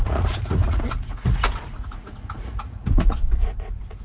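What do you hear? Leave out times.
A dirt bike is pushed up a loading ramp into a cargo van with its engine off.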